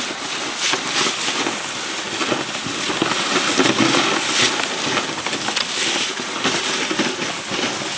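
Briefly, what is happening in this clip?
Dog sled runners scraping and crunching over snow while the sled moves, with many irregular crackles and knocks.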